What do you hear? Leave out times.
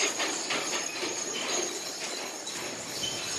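Draft horse teams pulling wagons past: hoofbeats in the sand, harness chains and metal fittings jingling, and wagon wheels rattling.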